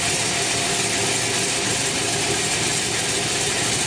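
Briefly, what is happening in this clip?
HAITA band sawmill running, its blade cutting lengthwise through a teak log.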